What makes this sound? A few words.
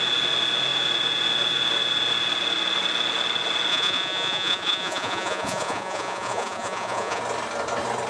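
milling machine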